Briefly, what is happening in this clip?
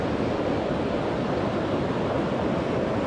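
Glacier-fed mountain river (the South Mowich) rushing at close range: a loud, steady, unbroken rush of water.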